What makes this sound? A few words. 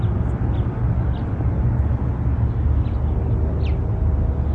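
house finch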